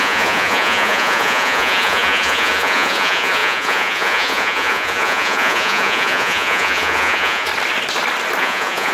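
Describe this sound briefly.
Audience applauding.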